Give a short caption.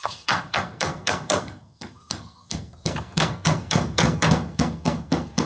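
Hammer striking the wooden frame of a plywood wall.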